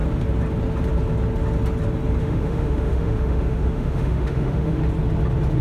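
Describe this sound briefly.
Combine harvester running steadily while cutting a cereal crop, heard from inside the cab: a constant low engine and machinery drone with a steady whine over it.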